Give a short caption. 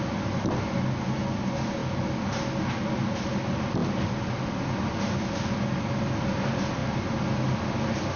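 Steady hum and drone of candy-factory machinery.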